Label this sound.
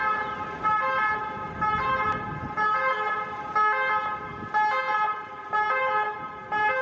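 ambulance siren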